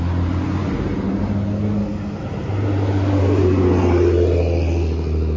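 A car engine running loud and low, a steady deep note that gets louder about halfway through and rises slightly in pitch later on, then cuts off abruptly just before the end.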